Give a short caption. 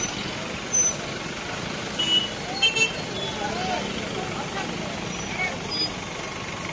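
Busy street traffic, with vehicles running by and several short horn honks.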